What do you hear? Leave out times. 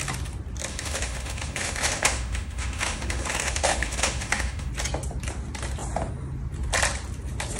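Kittens' claws scratching and catching on the sisal rope of a tall scratching post as they climb it: a continuous run of irregular, soft, scratchy clicks.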